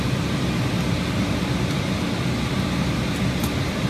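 Steady low hum and rumble of background noise inside a parked car's cabin, even in level throughout.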